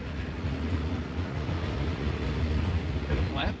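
IMCA Modified race cars' V8 engines running at low speed as the field circulates under a caution, a steady low rumble.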